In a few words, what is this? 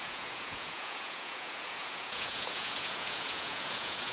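rain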